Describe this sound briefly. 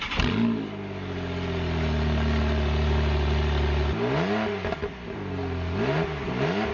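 Porsche 911 (992) twin-turbo flat-six idling and being blipped repeatedly through its sports exhaust in Sport Plus mode, each rev rising and falling quickly.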